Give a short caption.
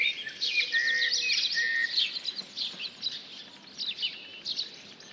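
Small songbirds chirping and twittering in many quick, short calls.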